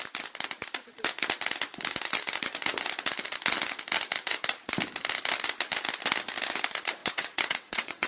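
Ground fountain firework spraying sparks, with a hiss and dense rapid crackling from its crackle effect. It stops abruptly near the end as the fountain burns out.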